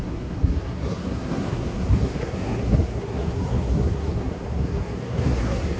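Wind buffeting the microphone with surf breaking and washing over the rocks of a granite jetty, the hiss of the wash swelling about a second in and again near the end.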